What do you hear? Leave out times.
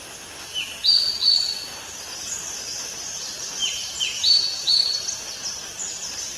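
Wild birds calling.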